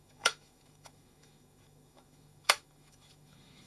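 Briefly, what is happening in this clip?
Case parts of a Tektronix 224 portable oscilloscope clicking together as the unit is put back together.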